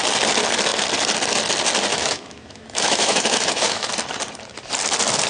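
A plastic food bag being crinkled and rustled in three stretches with two short pauses: the rustle that tells the pet rabbit it is feeding time.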